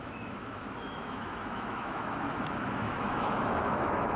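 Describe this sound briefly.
A road vehicle passing by.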